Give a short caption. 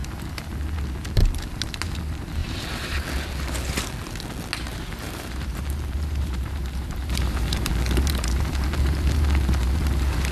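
Wood campfire crackling.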